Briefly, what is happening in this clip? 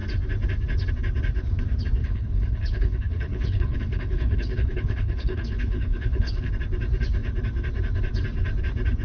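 A nursing mother dog panting in a quick, even rhythm over a steady low rumble.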